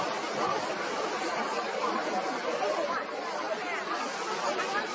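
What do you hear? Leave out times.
A large colony of sea lions hauled out on rocks, many animals barking and calling at once in a dense, unbroken chorus.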